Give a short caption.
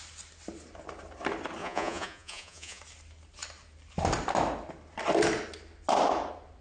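Handling noises from a hard plastic tool case as a corded hammer drill and its cable are lifted out of it: scattered clicks, knocks and rustles.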